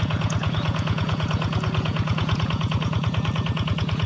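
A small engine running steadily at an even idle, with a fast regular putter.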